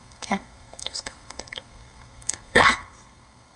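Soft whispered sounds and mouth noises close to the microphone, then a single short, loud thump near the end.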